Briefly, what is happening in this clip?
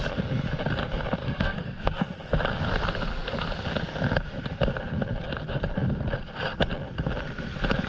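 Wind buffeting the camera's microphone in uneven gusts, a deep rumbling rush, with small waves washing onto the sand underneath.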